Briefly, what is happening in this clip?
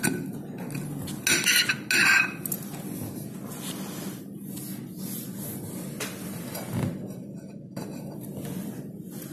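Crockery clinking.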